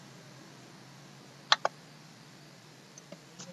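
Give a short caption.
Computer mouse clicks: a single click.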